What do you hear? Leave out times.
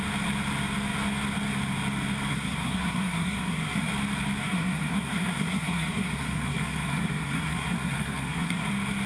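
Light floatplane's piston engine and propeller running steadily in cruise, heard from a camera mounted outside on the wing strut, with steady airflow rush over the mic.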